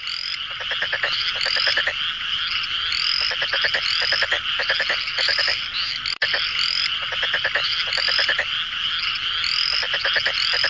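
A dense chorus of frogs calling: steady trilling and croaking, with repeated short rising calls above it.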